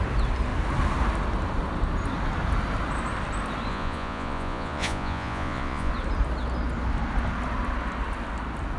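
Road traffic noise beside a busy street: a steady rumble and hiss of passing cars, with many small high ticks running through it and one sharp click about halfway.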